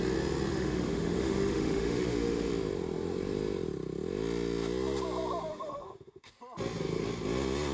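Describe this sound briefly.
Two KTM motorcycles, an RC and a Duke, tied rear to rear with a rope and revved hard against each other in a tug-of-war, both engines held at high revs with a wavering pitch.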